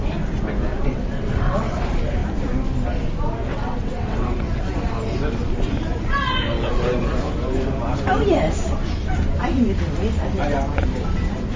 Irish Ferries, Ireland - The Sunken Hum Broadcast 279 - Ferry to France - 6 October 2013
Taking the ferry from Rosslare to Cherbourg.